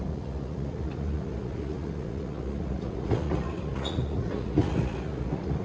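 Alstom Movia R151 metro train heard from inside the carriage, running at speed on elevated track: a steady low rumble of wheels and running gear. A few short knocks come in the second half.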